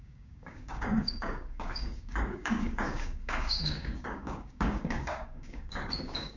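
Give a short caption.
Table tennis rally.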